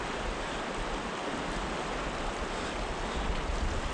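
Riffled river current flowing steadily around a wading angler, a continuous wash of water noise, with a couple of brief sharp sounds near the end.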